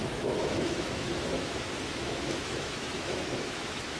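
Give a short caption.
A thunderclap.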